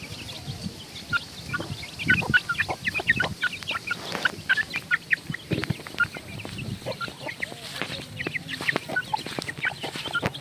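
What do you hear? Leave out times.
Flock of two-month-old Aseel chicks with a hen, peeping and clucking as they peck and forage: many short calls scattered throughout.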